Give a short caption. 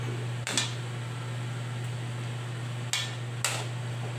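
Metal spatula knocking and scraping against a metal wok as chicken simmering in sauce is stirred.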